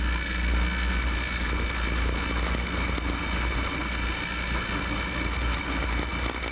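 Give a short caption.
Cub Cadet mower's engine running steadily while mowing grass, with the cutting deck's blades turning.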